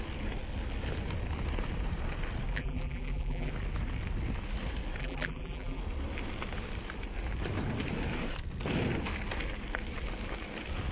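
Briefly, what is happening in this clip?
Wind buffeting the action camera's microphone over tyre rumble from a GT Avalanche Comp hardtail mountain bike ridden fast on a dirt trail, with repeated sharp knocks and rattles from the bike over bumps. The low rumble is loud and steady throughout.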